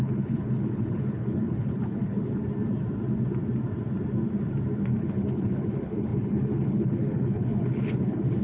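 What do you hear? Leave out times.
Steady low roar of a jet airliner in cruise heard inside the cabin.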